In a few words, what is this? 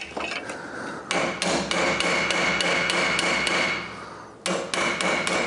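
hammer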